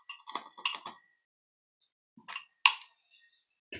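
Small handling clicks and scrapes of lighting a candle in a glass jar: a quick cluster of clicks in the first second, a sharp click near three seconds in, and a duller knock at the very end.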